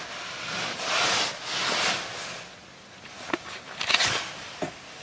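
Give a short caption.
Handling noise in a car cabin: three rustling swells.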